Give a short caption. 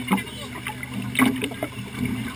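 A boat's engine running steadily with a low hum. Occasional short knocks and clicks sound close to the microphone.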